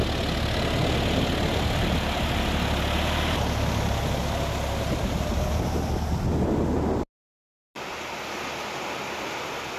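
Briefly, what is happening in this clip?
John Deere 5310 tractor's three-cylinder diesel engine running steadily under load as the tractor churns through a flooded paddy field, with water splashing around the wheels.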